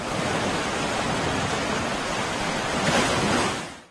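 Sea surf washing on a beach, a steady rush of water that fades in, swells a little near the end, and fades away.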